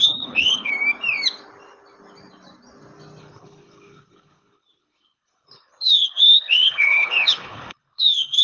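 Oriental magpie-robin singing: three bursts of the same quick phrase of loud whistled notes that swoop up and down. The first comes at the start, and two more follow close together about five and a half seconds in.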